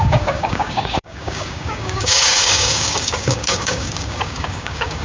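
Chicken feed grain poured into a metal poultry feeder pan: a rushing hiss lasting about a second, followed by scattered sharp clicks of hens pecking at the grain, with some clucking.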